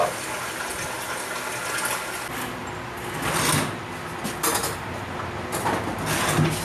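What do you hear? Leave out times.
Kitchen utensils and dishes clinking and being set down on a stone counter: a handful of separate sharp clatters.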